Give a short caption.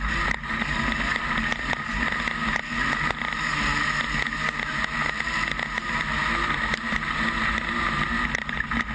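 Modified production speedway car's engine running hard under race load, heard loud and steady from inside the car with wind noise on the microphone.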